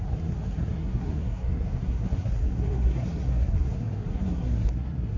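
Steady low rumble of a car being driven on the highway, heard from inside the cabin: engine and tyre road noise at cruising speed.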